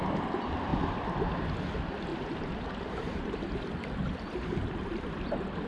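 Steady rush of river water flowing close past a wading angler, the river running high after a night's rain.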